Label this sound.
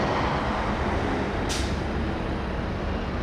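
fire engine siren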